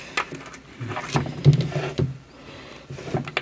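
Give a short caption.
Handling noises on a wooden desktop.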